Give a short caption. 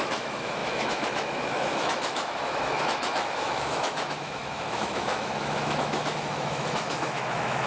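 Interior of a ScotRail Class 156 diesel multiple unit running at speed.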